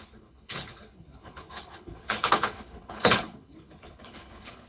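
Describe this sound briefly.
Toy packaging of card and plastic being handled and pulled apart by hand.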